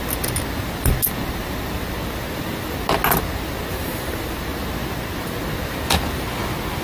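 Cross-stitch needle punching through black 14-count fabric, with floss drawn after it: a handful of sharp clicks, spaced seconds apart, some in quick pairs or threes.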